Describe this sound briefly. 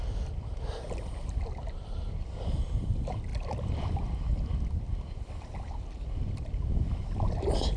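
Wind noise on the microphone over water lapping against a plastic kayak hull, with a few scattered splashes from paddle strokes.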